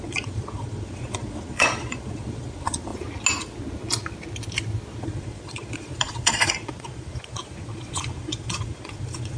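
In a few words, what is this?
clicks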